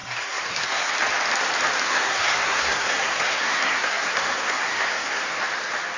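Audience applauding, building up over the first second, holding steady, then fading toward the end.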